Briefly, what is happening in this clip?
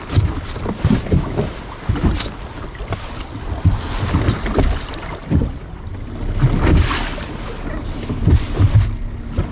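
Choppy waves slapping against a fishing boat's hull in irregular thumps and splashes, with wind buffeting the microphone.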